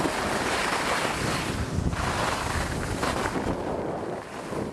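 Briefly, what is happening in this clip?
Wind buffeting the microphone and skis hissing and scraping over packed snow during a downhill ski run.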